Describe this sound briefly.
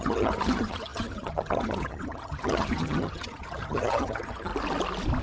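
River water splashing and gurgling around a packraft in a stream of short, irregular splashes.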